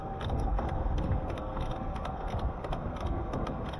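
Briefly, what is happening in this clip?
Riding noise from an e-bike: a steady low rumble of wind and road on the microphone, with many small clicks and rattles throughout.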